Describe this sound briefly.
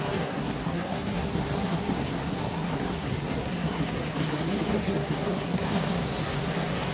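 Steady low hum and noise of running machinery, continuous and even throughout.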